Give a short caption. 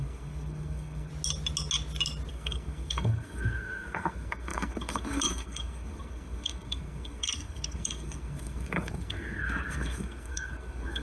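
Wooden lace bobbins clicking against one another in irregular clusters as pairs are crossed and twisted in bobbin lace making.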